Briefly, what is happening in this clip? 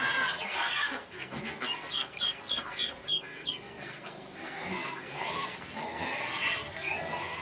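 Ducklings peeping.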